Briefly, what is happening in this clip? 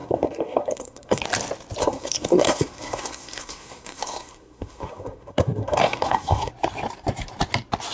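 Baseball-card packs being torn open and the cards handled: crinkly wrapper tearing and rustling in irregular bursts, with short pauses between.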